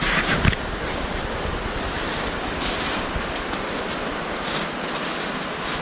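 Boots crunching step by step through deep snow over a steady rushing hiss.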